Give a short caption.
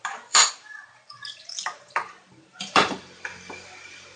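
A spoon knocking and scraping against a ceramic mixing bowl as water is poured into flour and stirred. There are four sharp clinks.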